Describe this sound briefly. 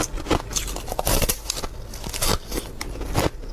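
Frosted ice being bitten and chewed, a dense run of sharp crunches and crackles with no pause.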